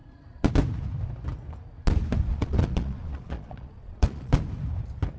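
Aerial firework shells bursting in quick succession: a sharp bang a little under half a second in, then a louder bang about one and a half seconds in followed by a rapid string of booms and crackles, and a few more bangs near the end.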